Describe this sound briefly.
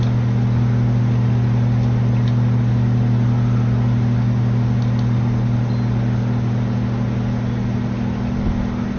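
Steady low hum over an even hiss, with a few faint clicks scattered through.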